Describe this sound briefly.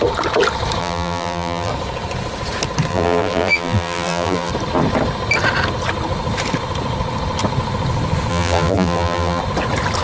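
Water lapping and trickling against a fishing boat's hull, under a steady faint whine, with scattered knocks and two brief hisses.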